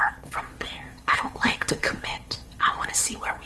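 A woman whispering a few short phrases.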